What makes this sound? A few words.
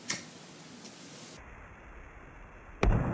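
lighter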